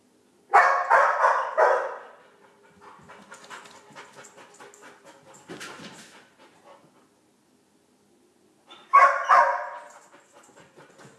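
A dog alone in the house, distressed by separation anxiety: a run of loud barks about half a second in and another burst near the end, with quieter panting and faint ticks in between.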